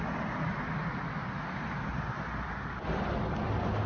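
Road traffic: a steady rush of cars going by. About two and a half seconds in it changes suddenly to a louder, steadier low hum.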